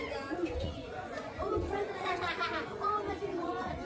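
Several children talking and exclaiming over one another in excited chatter.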